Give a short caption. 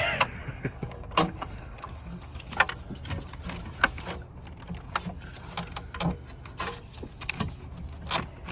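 Intake manifold and its intake ducting knocking and clicking against the engine as it is worked loose by hand, with irregular sharp knocks over a steady low rumble.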